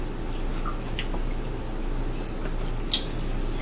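Forks clicking and scraping lightly on plates as pancakes are cut, with small eating sounds. One sharper click comes about three seconds in, over a steady low electrical hum.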